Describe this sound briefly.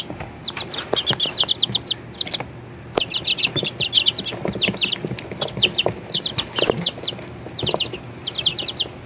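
Two-week-old Easter Egger chicks peeping: runs of short, high chirps in quick succession, broken by pauses, with a few light taps among them.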